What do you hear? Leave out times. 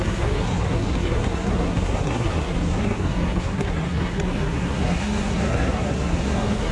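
Racing kart engine running hard at speed, heard from the driver's seat, its pitch rising and falling as the throttle opens and closes, with wind buffeting the microphone.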